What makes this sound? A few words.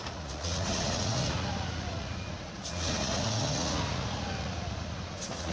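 truck engine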